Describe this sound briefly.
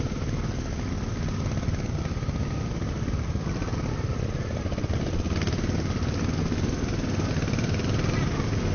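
Trials motorcycle engines running steadily at low throttle, an even rapid putter as the bikes are ridden slowly.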